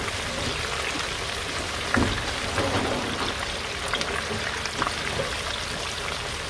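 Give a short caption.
Stuffed catfish fillets deep-frying in hot canola oil in an enameled cast-iron Dutch oven.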